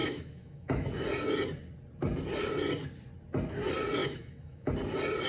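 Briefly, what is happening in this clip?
Small hand plane taking repeated strokes along a glued-up wooden blank: each pass opens with a sharp click as the blade bites and runs on as a short rasping swish of a shaving being cut.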